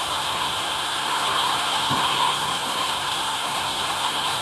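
Steady static hiss from a Tecsun DR-920C portable radio's speaker as it is tuned across the medium-wave band between stations, with poor reception.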